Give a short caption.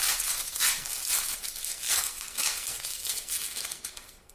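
Foil trading-card pack being torn open and crinkled by hand, with several loud crackles.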